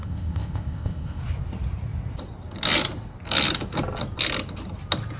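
Ratchet wrench clicking in three short bursts while a new car battery is bolted in.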